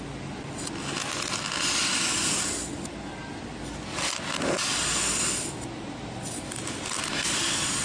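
A knife slicing through a block of kinetic sand: a soft, crumbly hiss as the blade passes through the sand, with a few sharp clicks around the middle and near the end.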